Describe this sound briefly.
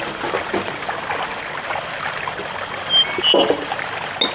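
Liquid trickling as turmeric-ginger jamu is poured through a plastic strainer into a glass jug, with light clinks and scrapes of a metal spoon in a steel pot.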